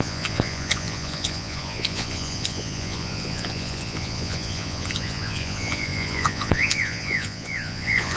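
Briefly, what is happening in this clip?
Forest ambience: small birds chirping and calling throughout, over a steady high-pitched drone. A few sharp clicks stand out.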